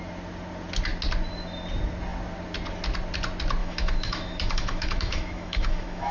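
Computer keyboard being typed on, a quick run of key clicks starting about a second in as a word is typed out, over a faint steady hum.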